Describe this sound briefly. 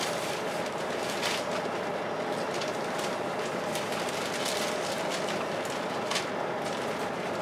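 Volvo B10BLE bus's engine cooling fan 'hoovering', a steady vacuum-cleaner-like rush over the engine idling, heard from inside the passenger saloon with the bus standing still. A few light rattles here and there.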